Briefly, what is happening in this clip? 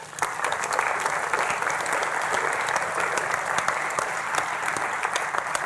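Audience applauding.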